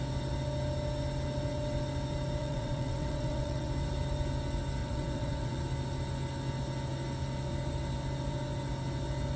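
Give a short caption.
Haas VF-6/40 CNC machining center's CAT-40 spindle running unloaded at a steady speed with an even whine.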